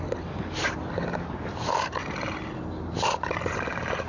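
Dog growling low and steadily in play, with five short sharp noises spaced about a second apart.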